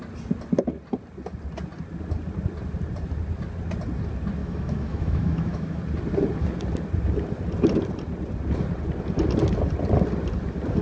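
Mercedes-Benz city bus heard from inside: the engine idles, a couple of knocks about half a second in, then the engine rises as the bus pulls away and gathers speed, with rattles from the cabin.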